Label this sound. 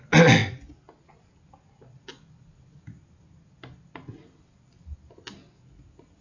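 cough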